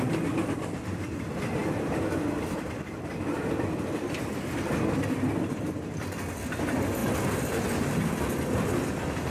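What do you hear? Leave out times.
Freight cars of a passing train rolling by on the track in a steady, continuous run, their wheels clicking over the rails again and again.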